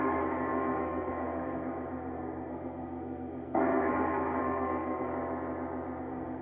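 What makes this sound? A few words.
gong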